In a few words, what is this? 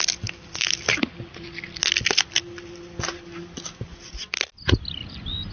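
cracking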